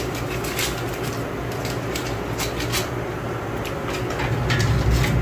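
Foil stock-cube wrappers crinkling in short, scattered crackles as they are peeled open and the cubes crumbled into a pot of chickpeas and water, over a steady low hum.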